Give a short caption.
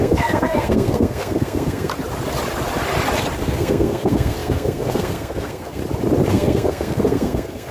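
Wind buffeting the microphone over open sea, with water washing and splashing against the hull and outriggers of a small outrigger fishing boat.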